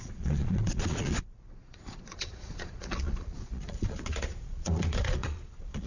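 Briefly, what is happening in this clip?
Irregular clicks, knocks and light clatter from handling the camera and parts in a jet ski's engine bay. Bursts of low rubbing rumble come from the camera being moved about.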